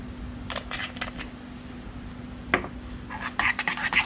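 A few light clicks from a small spice jar being shaken over a saucepan about a second in, a single knock near three seconds, then a spoon scraping and clicking in the pan of mashed potato as stirring begins.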